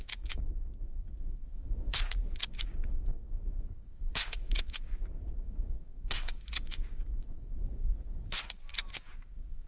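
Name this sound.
rifle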